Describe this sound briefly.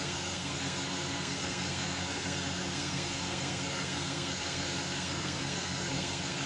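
A John Deere combine's diesel engine runs steadily with the unloading auger engaged, augering shelled corn out of the grain tank and into a steel grain-truck box.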